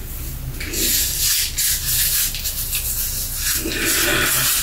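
Razor blade scraping through lathered stubble on a shaved scalp in a series of short strokes, starting about a second in.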